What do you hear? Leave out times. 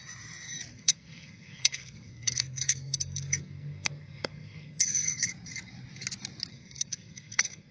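Metal camping cutlery (spoon, fork and knife) clinking as it is handled and picked up: an irregular string of sharp clinks, some with a short metallic ring, coming in clusters.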